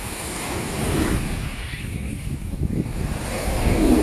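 Wind buffeting the microphone over waves washing onto a sandy beach: a rough, gusty low rumble over a steady hiss, a little louder near the end.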